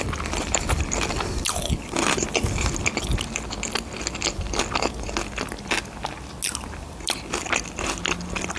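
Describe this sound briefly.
Close-miked chewing of a mouthful of sushi roll, with many irregular crunchy clicks.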